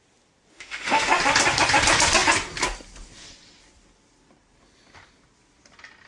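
Motorised duck-headed toy on a handle giving a loud buzzing rattle for about two seconds, then fainter rattles and taps.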